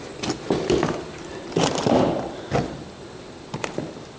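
Irregular sharp wooden knocks and cracks, the loudest about two seconds in. They are footsteps on the old debris-littered wooden floorboards of an abandoned hall.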